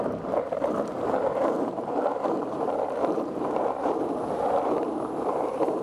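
Skateboard wheels rolling over a wet, rough road surface: a steady gritty rolling noise.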